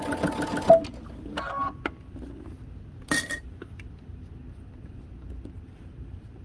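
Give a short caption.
Electric sewing machine stitching a seam through layered sweatshirt fleece.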